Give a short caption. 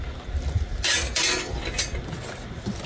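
A large cardboard box with foam packing being handled and turned over.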